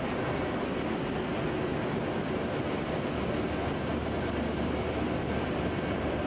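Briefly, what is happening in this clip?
Adult pants (disposable diaper) production machine running at speed: a steady mechanical roar of its rollers, drives and fans, with a low hum and faint high whines held constant.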